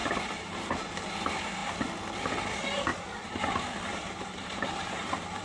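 Hand-cranked plastic vegetable spiralizer cutting a cucumber into spiral strands: irregular small clicks and crunches from the blade and crank as it turns.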